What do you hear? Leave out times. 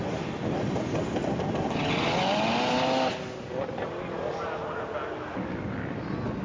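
Drag-race cars, a turbocharged Mitsubishi Lancer Evolution X GSR among them.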